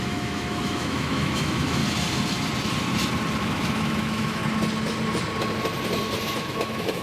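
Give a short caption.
KAI CC 206 diesel-electric locomotive and its passenger coaches rolling past close by. As the coaches go by, the wheels clack in a steady rhythm over the rail joints.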